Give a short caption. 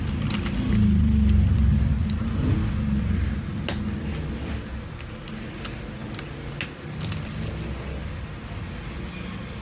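Small plastic building bricks clicking and clattering as they are picked through and pressed together by hand, with a few sharp clicks.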